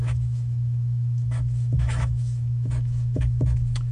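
Felt-tip marker drawing on paper in a few separate strokes: a longer stroke about two seconds in and two short tick strokes near the end, over a steady low hum.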